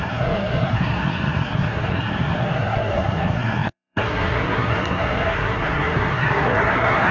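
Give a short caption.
Embraer E170 jet taxiing: its GE CF34-8E turbofans give a steady whine over a low rumble.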